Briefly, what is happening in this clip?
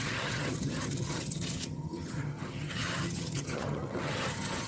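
Dry red-dirt slabs crumbling in bare hands: a gritty, crunchy crackle of breaking soil, with loose dirt trickling through the fingers and several sharp snaps as pieces break off.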